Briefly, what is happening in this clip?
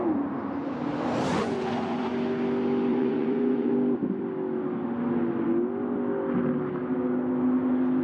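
McLaren MP4-12C's twin-turbo V8 accelerating hard down the track, its note climbing in pitch and dropping sharply at each of three upshifts.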